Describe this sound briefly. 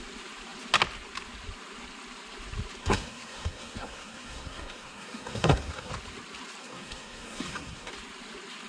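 A creek running steadily under several sharp cracks of dead wood being snapped and broken up.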